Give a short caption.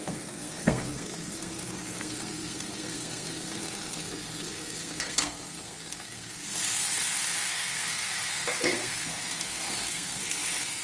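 Fish head and spiced masala sizzling and frying over high heat in a metal kadai as the liquid cooks down, with a spatula stirring and scraping through it and a few sharp knocks of the spatula on the pan.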